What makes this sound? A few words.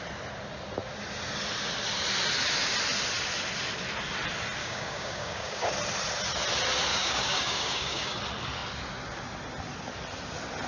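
traffic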